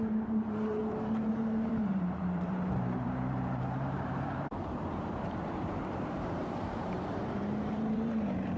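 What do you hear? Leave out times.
Supercar engines in street traffic, across several short clips.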